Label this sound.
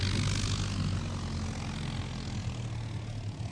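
aircraft engine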